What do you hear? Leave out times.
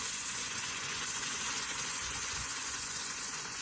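Hot freshly cast aluminum key quenched in a bucket of water, sizzling and bubbling steadily.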